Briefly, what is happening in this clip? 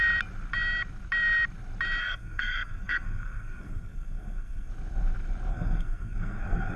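Paragliding variometer sounding its climb tone.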